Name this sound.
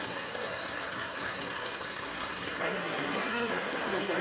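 reversing beeper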